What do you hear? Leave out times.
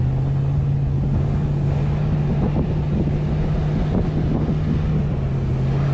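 Toyota Land Cruiser 4.7 V8 engine pulling the truck through deep snow.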